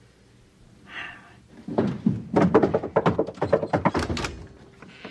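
A quick run of thuds and knocks, then a door hinge squeaking in a rising pitch as a door swings open near the end.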